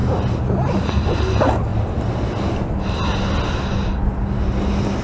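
A person's heavy breathing close to the microphone, slow breaths in and out a second or two apart, over a steady low hum.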